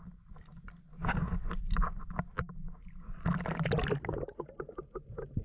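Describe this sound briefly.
Water sloshing and gurgling around a camera being dipped into and held under the water, with frequent knocks and clicks from handling.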